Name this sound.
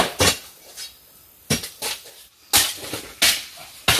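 bamboo knocks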